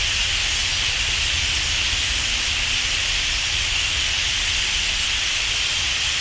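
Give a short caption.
A huge flock of common starlings lifting out of a reedbed roost all at once, a steady dense rush of wings and massed chatter: the dawn departure, or "explosion", from the roost.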